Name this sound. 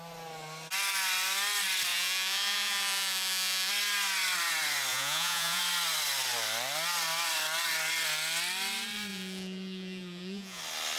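chainsaw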